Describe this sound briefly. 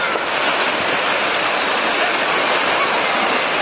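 Artificial waves in a wave pool churning and breaking, a steady loud rush of water, with bathers' voices mixed in.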